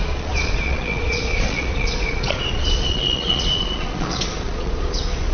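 Close-miked mouth sounds of eating grapes: scattered wet smacks and clicks over a steady low hum. A thin, steady high tone is held for about two seconds, then a slightly higher one for about a second and a half.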